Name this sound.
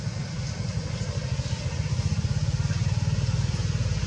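vehicle engine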